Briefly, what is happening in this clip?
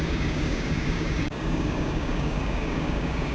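Steady rush of airflow with a low drone inside a glider's cockpit in flight.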